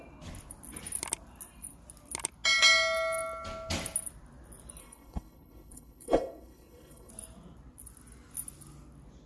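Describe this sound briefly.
Small bells on a cat's feather wand toy jingling and tinkling as a kitten bats at it.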